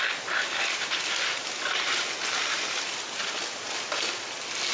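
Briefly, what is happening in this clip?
Loose disposable plastic gloves crinkling and rustling in short irregular bursts as the hands move, over a faint steady hiss.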